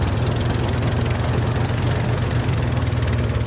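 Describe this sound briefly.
Engine-driven portable rice thresher running steadily as rice stalks are fed into it, a low engine hum under a dense rushing noise.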